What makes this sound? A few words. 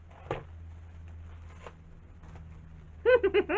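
laughter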